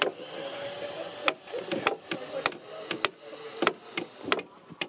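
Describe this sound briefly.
A wooden mallet repeatedly striking wooden pegs, driving them into the mortise-and-tenon joints of a hand-hewn timber frame, as a fast run of sharp knocks.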